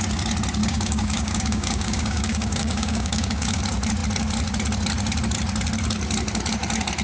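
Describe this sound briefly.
Pro Nitrous Willys drag car's nitrous big-block V8 idling loud and steady.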